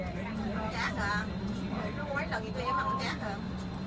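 A bus engine runs with a steady low drone, heard from inside the cabin, while passengers talk over it.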